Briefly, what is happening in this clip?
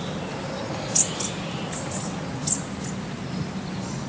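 Birds calling.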